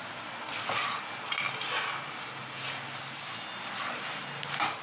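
Silicone spatula stirring a sticky mix of oats, walnuts and raisins in a pan: soft rustling and scraping, with a few light knocks against the pan, the sharpest near the end.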